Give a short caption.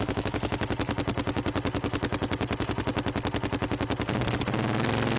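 Motorcycle engine running steadily under way, recorded from a camera on the bike, with wind rush.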